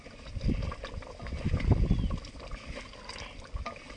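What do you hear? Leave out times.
A person eating mutton curry and rice: irregular chewing and mouth clicks with low bumps.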